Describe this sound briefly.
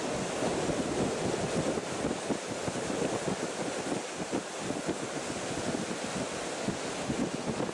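Strong gusty wind from a winter squall line blowing hard against the microphone: a loud, steady rush with irregular low buffeting.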